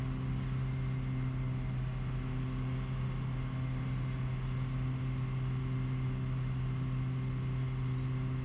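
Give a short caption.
Diesel engine of the corn-chopping farm machinery running steadily at a constant speed, a deep, even hum.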